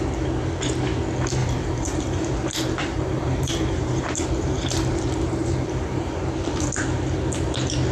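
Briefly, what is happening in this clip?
Close-miked chewing and biting of gravy chicken eaten by hand, with wet mouth sounds and sharp, irregular crunchy clicks.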